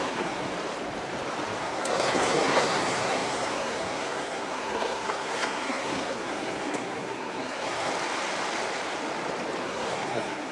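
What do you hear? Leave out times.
Sea waves washing against the rocky shore below: a steady rushing that swells and eases several times, loudest about a quarter of a minute in.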